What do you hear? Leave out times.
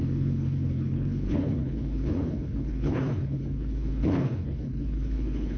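Suzuki Hayabusa inline-four engine with a short aftermarket silencer idling steadily.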